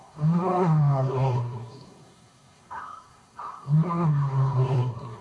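Male lion roaring: two long, deep roars about three seconds apart, each lasting about a second and a half.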